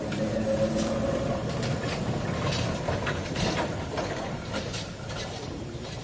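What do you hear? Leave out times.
A vehicle moving past at low speed.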